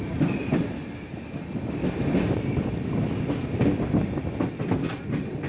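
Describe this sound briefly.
Passenger train running, heard from aboard: a steady rumble of wheels on the rails with scattered clicks over rail joints and a few faint, short wheel squeals.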